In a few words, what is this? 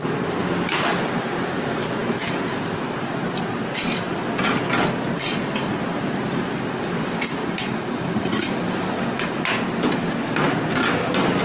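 griddle utensils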